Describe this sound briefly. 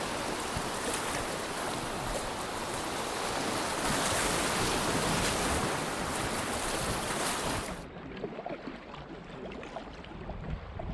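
Rushing river rapids around an inflatable kayak.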